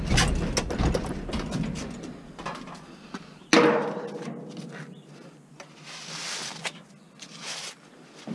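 Metal rattling and knocking as an old electric stove is stripped for scrap, with one sharp metal clank and a short ring about four seconds in. Near the end, short bursts of scraping as a thick insulated wire is pulled out of the stove body.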